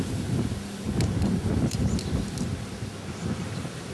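Wind rumbling on the microphone, with a few sharp clicks about a second to two and a half seconds in.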